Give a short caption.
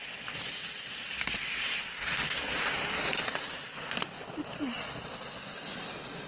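Skis carving through turns on groomed snow as a racer passes the gates.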